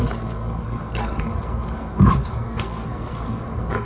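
Soda pouring from a plastic bottle into a foam cup. There is one sharp knock about two seconds in.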